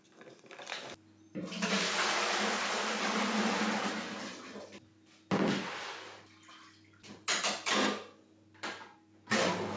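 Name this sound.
pouring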